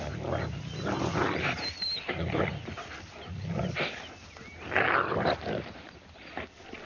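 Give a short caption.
Wolves growling and snarling as they play-fight, in irregular rough bursts with a few faint high whines.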